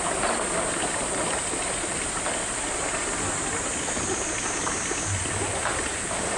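A polar bear nudging and mouthing a plastic tank: a few soft knocks of the hollow plastic, the clearest near the end, over a steady high hiss.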